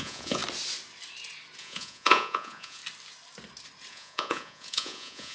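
Spatula scraping around a plastic food processor bowl and knocking against it as chopped vegetables are tipped out into a pot, with several sharp knocks, the loudest a little over two seconds in.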